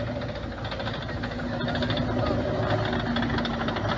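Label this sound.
vehicle engine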